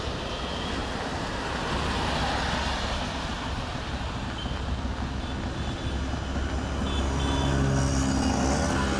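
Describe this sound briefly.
Road traffic on a wet city street: tyre noise and vehicle engines.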